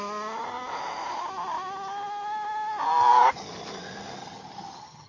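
A young raccoon dog caught in a cage trap calling: a long drawn-out whining call lasting about three and a half seconds and swelling louder just before it stops, then a second call starting near the end.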